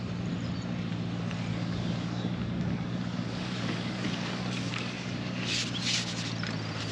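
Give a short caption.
Steady wind rumble with clothing and tackle rubbing and rustling close to the microphone.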